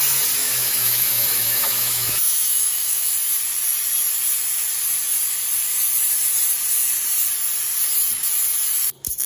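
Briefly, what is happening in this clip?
An angle grinder with an abrasive disc grinding a steel planter closing-wheel tailpiece, running steadily with a high whine.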